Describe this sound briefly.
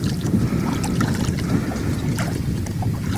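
Wind rumbling on the microphone, with light splashing and scattered small clicks as a hooked eel thrashes at the water's surface beside the boat.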